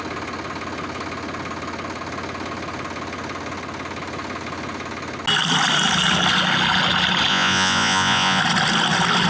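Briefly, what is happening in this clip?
Tractor engine running steadily.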